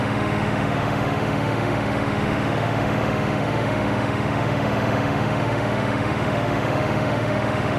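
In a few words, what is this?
rice thresher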